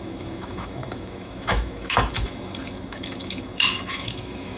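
Metal spoon clinking against a ceramic bowl while mashing avocado: a few sharp clinks, the loudest about four seconds in with a brief ring.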